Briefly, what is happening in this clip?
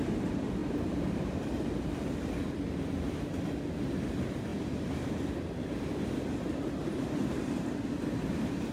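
Freight train cars, tank cars and covered hoppers, rolling past close by.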